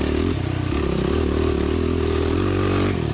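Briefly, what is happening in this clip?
Dirt bike engine racing off-road, its revs climbing and dropping again and again as the rider accelerates and backs off.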